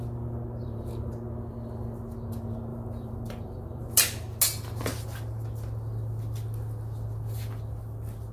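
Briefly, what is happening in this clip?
Practice broadswords clashing.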